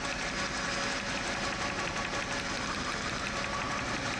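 Steady helicopter engine and rotor noise heard from inside the cabin, with a fast, even pulsing from the blades.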